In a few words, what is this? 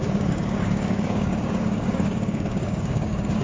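outboard motor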